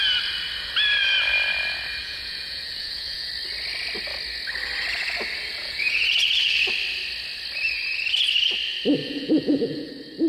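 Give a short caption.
Owl hooting over a steady high-pitched drone.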